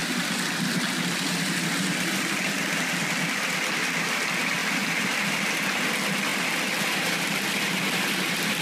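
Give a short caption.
Model freight train running along its track, the steady whir of the locomotive's motor and the rolling of its wheels growing gradually louder as it comes nearer.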